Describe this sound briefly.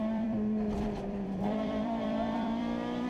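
Rally car engine heard from inside the cabin, driven hard on a stage: the revs climb and drop again and again as the driver accelerates, shifts and brakes.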